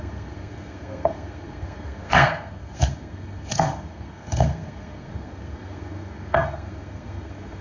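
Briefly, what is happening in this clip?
Kitchen knife cutting broccoli on a wooden cutting board.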